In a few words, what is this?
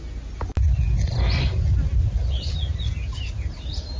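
bird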